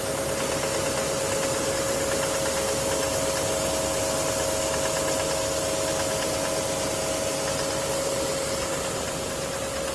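Duramax LMM 6.6-litre V8 turbo-diesel running, with a steady whine over the engine noise and the knocking its owner is trying to trace, which he suspects lies in the injectors or the bottom end.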